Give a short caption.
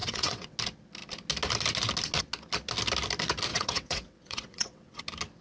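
Computer keyboard typing: quick, irregular runs of keystrokes with short pauses between them.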